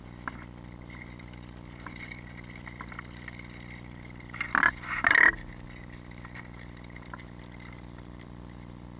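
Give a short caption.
Ice skates gliding and scraping over river ice with a steady hiss, broken by a handful of sharp knocks on the ice.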